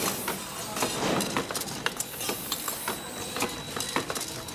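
Automated production machine working steel drawer slide rails: rapid, irregular metallic clanks and clicks from its pneumatic tooling and the rails, over a faint steady high whine.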